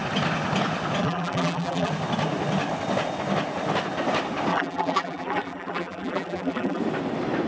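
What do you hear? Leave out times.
Queensland Railways C17-class steam locomotive passing close with rapid, even exhaust chuffs.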